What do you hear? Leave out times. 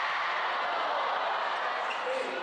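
Volleyball rally in an indoor arena.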